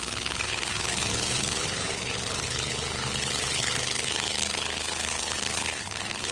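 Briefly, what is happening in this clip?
Demolition derby pickup trucks' engines running hard at high revs, loud and rough.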